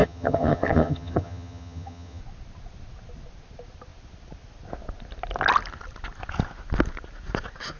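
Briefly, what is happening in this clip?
Water heard from inside a submerged camera's waterproof housing.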